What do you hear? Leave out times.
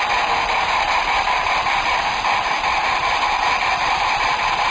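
A spirit box, a radio scanner sweeping through stations, giving out a steady hiss of radio static.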